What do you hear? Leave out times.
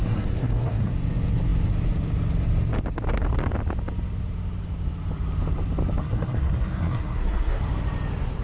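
Cruiser motorcycle's engine running steadily at riding speed, with wind noise on the microphone.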